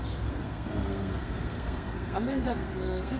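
Steady low rumble of city street traffic, with people talking over it.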